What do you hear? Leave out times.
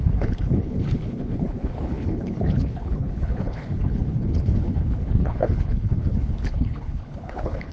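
Wind buffeting the microphone with a gusty low rumble, over the light splashing and dripping of a kayak paddle dipping into calm water, with scattered small ticks.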